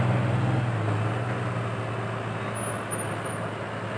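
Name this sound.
dump truck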